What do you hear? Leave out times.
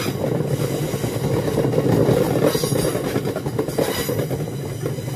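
Stone train's MMA box wagons rolling past at close range: steel wheels clatter over the rail joints over a steady rumble, with a few brief high screeches of wheel on rail.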